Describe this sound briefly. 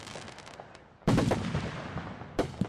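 Consumer aerial fireworks going off in quick succession.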